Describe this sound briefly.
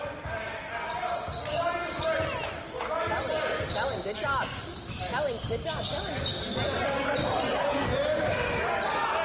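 Basketball game on a hardwood gym floor.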